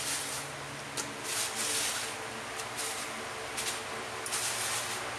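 Chopped raw beef being moved from a plastic bag into an aluminium pressure cooker pot: rustling and rubbing with a handful of soft clicks and knocks scattered through, over a faint steady hum.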